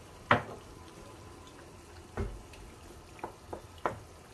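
Wooden spoon knocking against a frying pan while thick bolognese sauce is stirred. There is one sharp knock about half a second in, a duller knock with a thud midway, and three lighter taps near the end.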